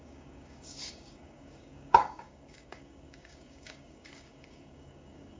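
Dark brown sugar tipped from a glass bowl into a plastic bowl of grated coconut and worked in by hand, with a brief gritty hiss about half a second in. A single sharp knock a little over one and a half seconds in stands out as the loudest sound, with a few faint ticks after.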